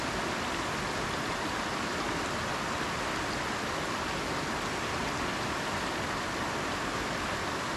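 Steady rush of water running over a shallow, rocky river riffle, slightly louder for a moment at the very start.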